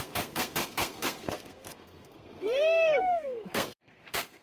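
AR-15 rifle fired semi-automatically in a rapid string of about five shots a second. Midway a loud cry rises and falls in pitch, then two more single shots follow.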